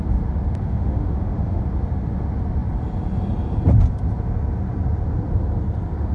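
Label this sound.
car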